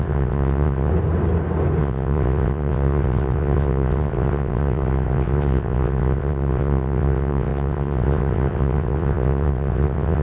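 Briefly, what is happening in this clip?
Cabin noise of an Airbus A320 heard beside its IAE V2500 turbofans during the climb: a loud, steady drone of engine and rushing air, strongest in a deep low rumble.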